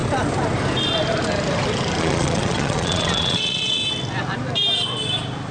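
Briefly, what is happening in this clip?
Street din from a marching crowd: many voices mixed with the low hum of a vehicle engine.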